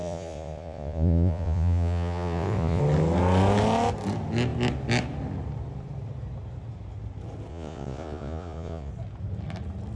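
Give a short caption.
Engines of modified old Japanese kaido-racer cars revving, one car after another.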